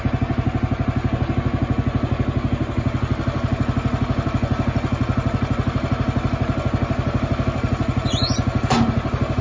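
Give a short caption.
Small gas engine of a Woodland Mills HM122 portable bandsaw mill running steadily.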